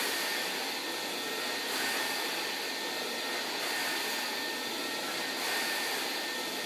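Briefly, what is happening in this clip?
Hoover C2818 commercial tub vacuum cleaner with a 1000 W motor running steadily as its floor tool is pushed back and forth over carpet. It gives a constant rush of air with a fixed high whine, and the sound swells slightly with each stroke of the floor tool.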